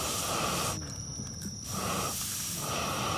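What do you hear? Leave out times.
Air blown into the side of a burning Swedish torch log to fan the fire.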